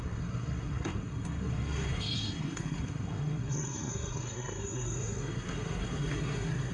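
A motor vehicle engine idling steadily with a low, even hum. There is a single click about half a second in and a thin high whistle around the middle.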